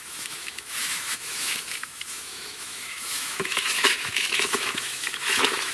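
Hands crumbling a lump of frozen millet and kneading it into damp groundbait in a plastic bucket: a grainy rustling with small cracks, louder and busier from a little past halfway.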